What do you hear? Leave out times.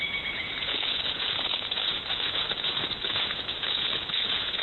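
Wild turkeys walking over dry fallen leaves.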